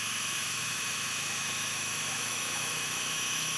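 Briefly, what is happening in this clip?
Steady mechanical hum and hiss.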